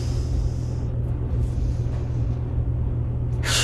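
A woman's breathing during a core exercise: a long breath lasting about a second at the start, then a sharper exhale through the mouth near the end, over a steady low hum.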